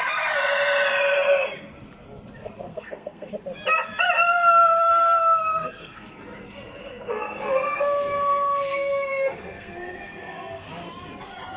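Roosters crowing one after another in a hall full of show chickens. One long crow ends about a second in, two more full crows follow, each about two seconds long, and another begins near the end.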